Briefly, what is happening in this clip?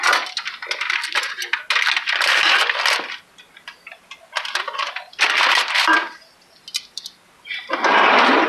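Aluminium foil crinkling and rustling as it is handled around a roast chicken in a baking dish, in three bursts, with a few sharp clinks of the glass dish.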